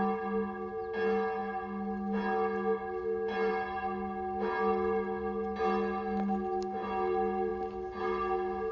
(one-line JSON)
{"title": "Kirchenglocken am Herrfurthplatz", "description": "Das Glockenläuten der Genezarethkirche am Herrfurthplatz. Aufgrund der konzentrisch aufgebauten Umgebung (die kreisförmige Architektur trägt sich in letzter Konsequenz bis in die Winkel aller Hinterhöfe der umstehenden Häuser) eine gute Resonanz. Wer sich fragt, wo eigentlich der Kirchturm geblieben ist, der findet die Antwort in der unmittelbaren Nähe der Landebahn des Flughafens Tempelhof. Der Turm stand einfach ganz blöd im Weg.", "latitude": "52.48", "longitude": "13.42", "altitude": "58", "timezone": "Europe/Berlin"}